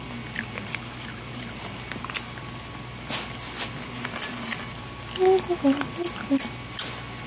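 Small dog eating dry kibble from a stainless steel bowl: scattered crunches and clicks of kibble against the metal, coming thicker and louder a little past halfway, then stopping about a second before the end.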